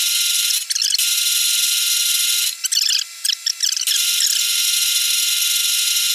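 Craftsman metal lathe running with a steady high whine; it stops briefly about two and a half seconds in and starts up again about a second later.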